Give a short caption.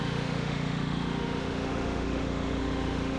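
Poulan Pro snowblower engine running steadily, its note shifting now and then as the machine is pushed into heavy snow.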